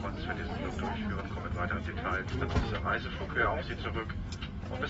Madeira airport - flight AB2307
flight announcement before take off